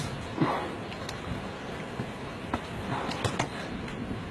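A volleyball being struck by hands and forearms in play: single sharp slaps, once near the start, twice in quick succession about three seconds in, and once near the end, with faint voices in between.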